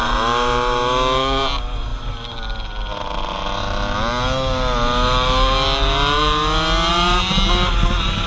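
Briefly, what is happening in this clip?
Small motorcycle engine heard from the rider's helmet, revving up and falling off again and again as it is ridden round a tight track, with low wind rumble on the microphone.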